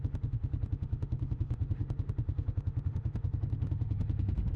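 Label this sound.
UTV engine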